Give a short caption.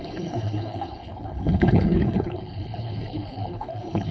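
Scuba breathing underwater through a regulator.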